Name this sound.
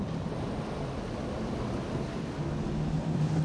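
boat engine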